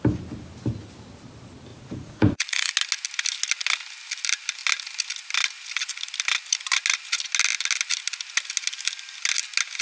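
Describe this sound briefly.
Knife blade knocking on a wooden cutting board as hot dogs are sliced.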